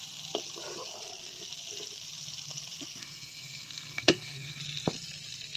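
Hot oil sizzling in a metal wok (karahi) as the fried tomato pieces are lifted out with a metal spatula, with a few sharp clicks of the spatula, the loudest about four seconds in.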